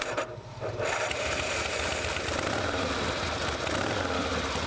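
A 1978 Harley-Davidson Ironhead Sportster's 1000cc V-twin starts: brief cranking, then it catches about half a second in and runs steadily through chrome staggered exhaust pipes. It starts right up.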